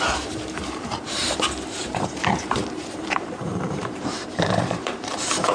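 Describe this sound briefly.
Boston terrier making short, irregular dog noises while tugging and chewing a toy in play.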